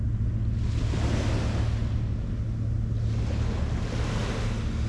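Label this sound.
waves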